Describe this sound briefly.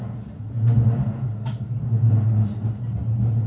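Cabin running noise of a Bombardier Flexity 2 tram in motion: a steady low rumble from the wheels on the rails and the running gear, with a few faint clicks.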